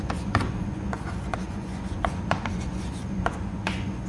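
Chalk writing on a chalkboard: irregular sharp taps and short scrapes as letters are written. A steady low hum runs underneath.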